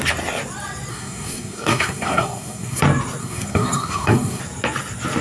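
Plastic rice paddle knocking and scraping against a bowl as it presses and mixes a bait mash: a handful of separate sharp taps, the loudest about one and a half seconds in.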